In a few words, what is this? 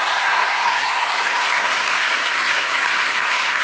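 applause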